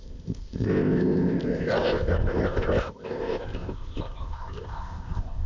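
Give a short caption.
Irregular rushes of seawater sloshing and gurgling around an action camera held at and just under the surface, with muffled, voice-like sounds mixed in.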